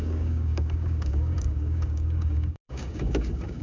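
Car driving: a steady low engine and road drone with light clicks and rattles. It cuts out for an instant about three-quarters of the way through, then carries on.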